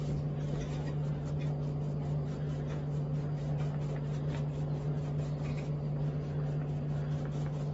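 Spice shaker shaken over a pot of soup: quick, light rattling and scratchy taps, over a steady low hum.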